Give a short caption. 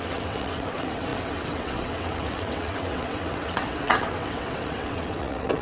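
Stir-fried beef, macaroni and broccoli sizzling steadily in a skillet.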